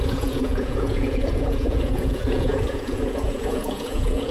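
Ditch water flowing and trickling steadily, with a low rumble underneath.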